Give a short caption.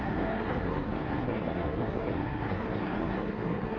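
Steady rush of wind buffeting an action camera's microphone during a tandem paraglider flight, loud and unbroken.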